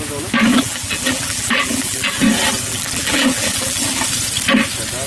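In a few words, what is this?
frying pan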